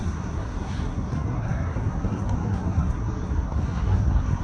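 Steady low rumble of a jet aircraft passing over.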